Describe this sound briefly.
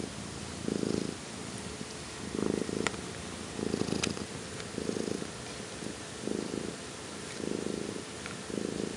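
Tabby cat purring steadily while being stroked.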